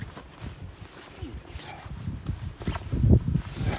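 Rustling and flapping of a military surplus poncho's fabric as a person wriggles out from under it, with irregular low thuds, the loudest a little after three seconds in.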